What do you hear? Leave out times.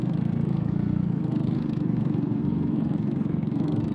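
Cyclekart's small single-cylinder engine heard onboard, running hard at steady revs.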